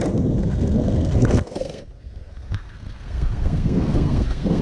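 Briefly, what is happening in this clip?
Loud, low wind and movement noise on a body-worn action camera as the wearer moves across the field.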